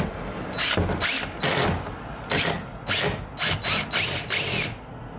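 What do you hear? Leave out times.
DeWalt 20V MAX cordless drill boring a pilot hole into a metal window frame.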